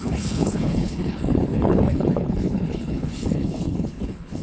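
Xicoy X45 kerosene jet turbine of a large model L-13 Blaník glider, running as the model flies past at a distance: a continuous rushing jet noise, loudest about one and a half seconds in, mixed with a rumble of wind noise on the microphone.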